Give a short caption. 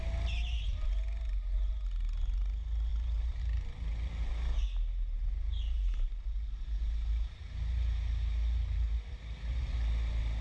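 Go-kart at speed, heard from onboard: heavy wind rumble on the microphone, with the kart's motor rising in pitch several times along the straights.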